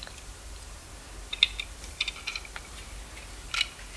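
Light clicks and taps of a plastic LEGO DUPLO toy airplane being handled, with a few scattered clicks between about one and a half seconds in and near the end.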